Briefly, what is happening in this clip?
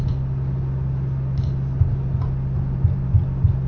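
A few sharp computer-mouse clicks over a steady low hum.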